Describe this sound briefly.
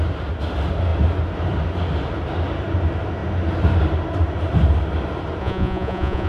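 R68 subway train running through a tunnel, heard from a ride aboard: a steady, loud low rumble with a haze of wheel and track noise, and now and then a brief clack from the wheels.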